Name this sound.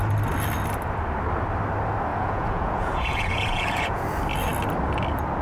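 fishing reel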